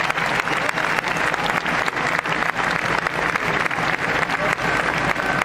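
Large crowd applauding steadily, a dense sound of many hands clapping, with scattered voices mixed in.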